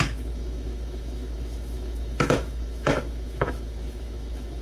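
Plastic rice paddle knocking against the side of a metal cooking pot while cooked rice is fluffed: a few sharp knocks, one just after the start and the rest close together a couple of seconds in.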